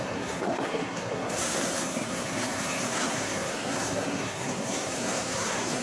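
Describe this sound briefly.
Steady background noise with a faint, indistinct murmur.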